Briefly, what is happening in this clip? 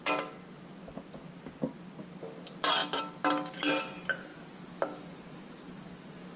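A metal utensil clinking against a ceramic plate as food is served onto it.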